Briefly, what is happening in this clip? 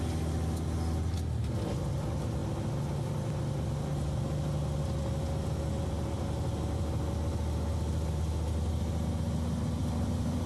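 A heavy truck's diesel engine running steadily while driving on the highway, heard from inside the cab.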